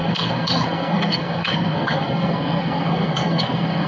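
Light clicks and taps of a small bowl knocking against the rim of another bowl as chopped onion is tipped out of it: several irregular taps in the first two seconds, the sharpest about one and a half seconds in, then two more near the end.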